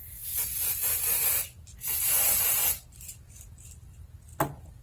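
A spray bottle misting onto a stocking wig cap in two hissing sprays, each about a second long. A single brief tap follows near the end.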